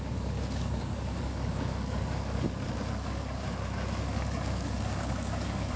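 A 1958 Fordson Dexter tractor's three-cylinder diesel engine running steadily as it pulls a reaper and binder through the field.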